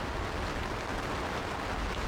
Chapel Fields, Helperthorpe, Malton, UK - inside poly tunnel ... outside thunderstorm ...
inside poly tunnel ... outside thunderstorm ... mics through pre amp in SASS ... background noise ...